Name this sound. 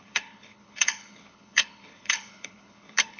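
contactor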